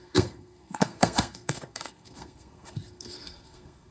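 A handful of light knocks and clicks as a small plastic mica jar and a coated tumbler are picked up and handled on a craft table. Most of them fall in the first two seconds, with fainter taps after.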